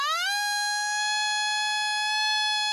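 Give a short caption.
A long single coyote howl.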